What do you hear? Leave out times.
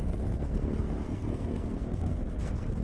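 KTM 1290 Super Adventure S's V-twin engine running steadily at cruising speed of about 90–100 km/h, mixed with wind rush on the microphone.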